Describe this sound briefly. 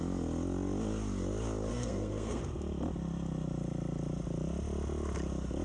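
2012 KTM 250 XC-F's freshly rebuilt single-cylinder four-stroke engine being ridden, revving up and easing off again and again as the rider works the throttle.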